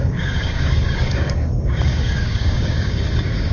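Spinning reel being cranked steadily, winding in line against a hooked fish, over a steady low rumble.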